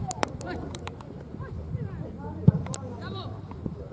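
Football being played: players calling out across the pitch, with sharp thuds of the ball being kicked, the loudest a shot about two and a half seconds in.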